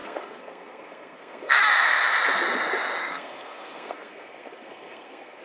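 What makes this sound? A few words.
hawk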